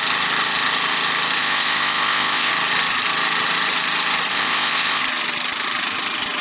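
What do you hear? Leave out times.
Small 18 hp Briggs & Stratton engine of a homemade hydraulic-drive tractor running steadily under load while the machine drives and works its front loader.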